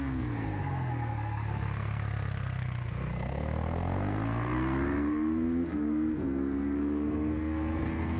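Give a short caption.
Single-cylinder supermoto motorcycle engine, heard from an onboard camera while riding a circuit. The engine revs up hard and drops back several times, rising through the gears on the straights and falling off into the corners.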